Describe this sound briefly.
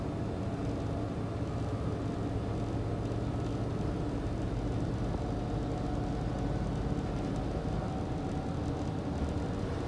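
Lower-deck cabin of a Volvo B7TL double-decker bus on the move.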